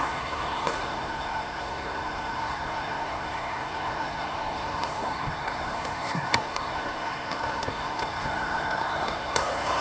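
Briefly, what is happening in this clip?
Electric heat gun blowing hot air onto vinyl wrap film, heating it to soften it at the corners and edges. It is a steady rushing blow, and its motor whine strengthens and fades as the gun is moved. There are a few light clicks and taps.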